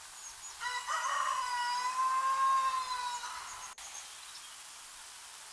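A rooster crowing once, about half a second in: one long call that rises and then holds steady for about two and a half seconds.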